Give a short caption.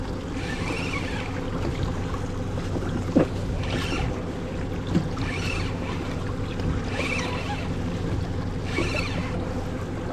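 A boat motor runs with a steady hum.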